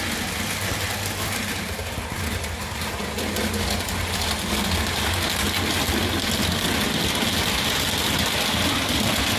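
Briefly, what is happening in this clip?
HO-scale model trains running on a layout: a steady whirring rumble from the motors and wheels on the rails, with many small clicks.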